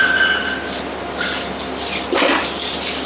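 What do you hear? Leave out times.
A few short clinks and rustles of kitchenware and a cloth being handled on a countertop.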